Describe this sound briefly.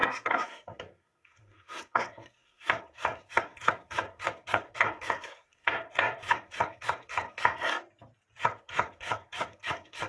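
Chef's knife rapidly slicing a green onion into thin rings on a wooden cutting board.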